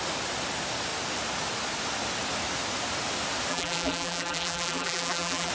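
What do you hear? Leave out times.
Steady rushing of whitewater as the Presque Isle River pours over rock ledges and falls.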